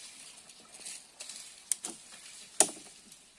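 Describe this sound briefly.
Wooden canoe being paddled through flooded brush: irregular knocks of the paddle against the hull and branches, with small splashes of water.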